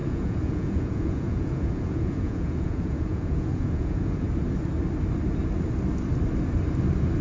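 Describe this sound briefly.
Steady cabin noise inside a Boeing 747-400 descending to land: the four jet engines and the air rushing past the fuselage make a loud, even, deep noise.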